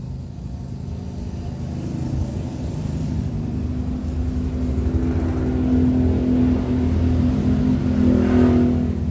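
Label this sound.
vehicle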